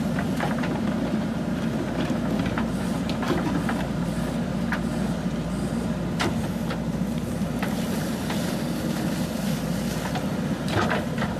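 JCB backhoe loader's diesel engine running steadily under load as the backhoe digs, with scattered short clanks and knocks from the bucket and arm; the sharpest knock comes near the end.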